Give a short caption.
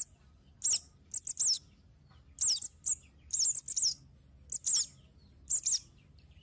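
Calls of young sunbirds, played as a lure.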